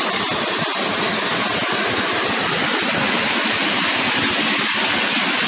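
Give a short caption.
Steady rushing of a waterfall's water cascading over rocks, an even hiss with no breaks.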